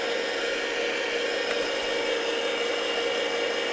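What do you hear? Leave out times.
Weston Deluxe electric tomato strainer's motor running with a steady whirring hum while tomatoes are pushed down its hopper with the plunger and pressed through the screen.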